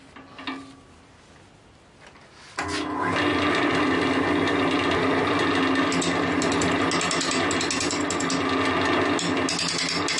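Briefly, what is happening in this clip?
Workshop handling noises: knocks, clatter and scraping, including a plastic mold being peeled off a cast resin blank.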